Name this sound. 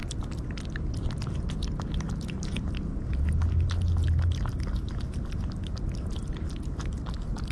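cat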